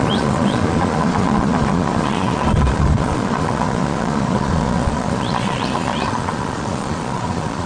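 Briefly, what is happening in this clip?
Outdoor ambience: a steady low rumble and hiss.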